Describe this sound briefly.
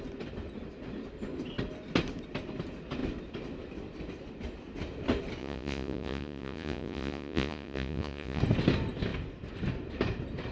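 Railway carriage wheels rolling over pointwork and rail joints: irregular sharp clicks over a steady rumble.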